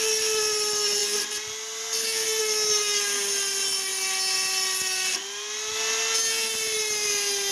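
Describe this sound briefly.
Handheld rotary tool running with a steady high whine, its small grinding bit cutting serration notches into a steel knife blade.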